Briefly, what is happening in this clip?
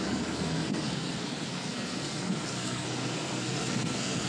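A motor vehicle engine running steadily, a low even hum.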